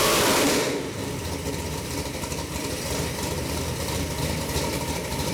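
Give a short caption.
Ford 418 Windsor stroker small-block V8 with a four-barrel carburettor, run on an engine test stand.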